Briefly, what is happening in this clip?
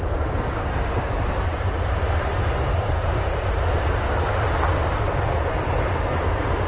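Car driving along a road.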